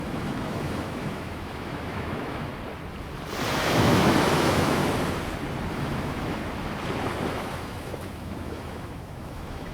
三芝區後厝里, New Taipei City - Beach
Sound of the waves, Beach
Zoom H2n MS+XY